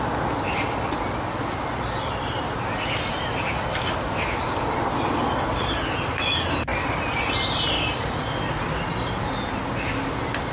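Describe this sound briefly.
Woodland birds chirping and calling, many short high calls scattered throughout over a steady background hiss of outdoor ambience.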